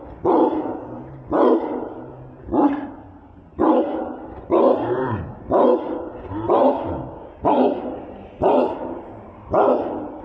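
A dog barking steadily, about once a second, ten barks in all, each trailing off briefly before the next.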